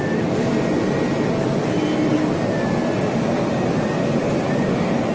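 Large-format laser cutting machine running while it cuts printed fabric: a steady rush of machine and air noise, with a faint high whine that wavers in pitch now and then.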